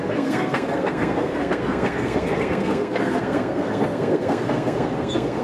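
Passenger train running along the track, heard from on board: a steady rumble of the cars with scattered clicks and clacks from the wheels on the rails.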